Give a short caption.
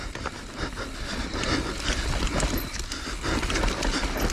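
Mountain bike ridden fast down a rough trail, heard from on the bike: a constant low rumble and hiss of tyres and air, with frequent clattering knocks and rattles from the bike over rocks and roots.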